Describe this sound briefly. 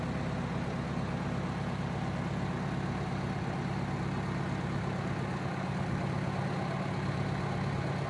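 1955 Farmall Cub's four-cylinder flathead engine running steadily at idle on its first run after being swapped in.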